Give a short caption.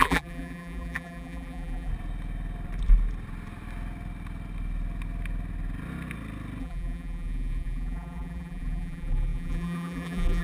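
An ATV engine running as it drives over a rough trail. Several sharp knocks and rattles from the machine jolting over bumps break through it.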